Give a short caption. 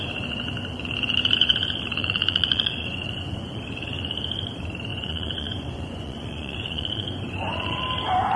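Coyote pack howling and yipping in three bouts, in long falling, wavering howls.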